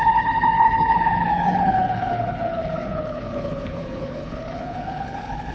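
A faint siren wailing: its pitch climbs and holds, sinks slowly toward the middle, then climbs again near the end.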